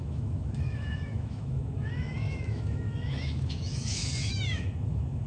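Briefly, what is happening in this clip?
Cat meowing in complaint while its fur is combed: about five drawn-out, rising-and-falling meows.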